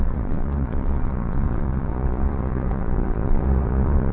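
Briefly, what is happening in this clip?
A car's engine and tyre road noise heard from inside the cabin while driving.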